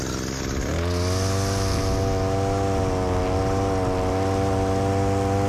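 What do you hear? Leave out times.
Gas-powered string trimmer running at full throttle, its line cutting grass along a concrete edge.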